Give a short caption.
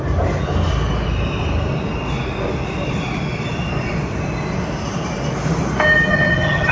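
Boston MBTA Orange Line subway train pulling into an underground station: a steady low rumble with a high whine of wheels on rail.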